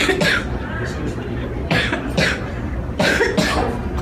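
A person coughing in three bouts, each a pair of quick coughs, about a second and a half apart.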